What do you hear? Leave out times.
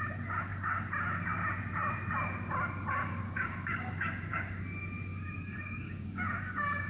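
A flock of wild turkeys calling as they feed, several birds at once.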